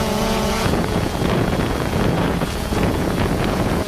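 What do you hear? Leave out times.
Quadcopter drone's rotors humming steadily.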